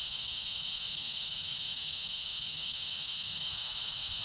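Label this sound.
cicada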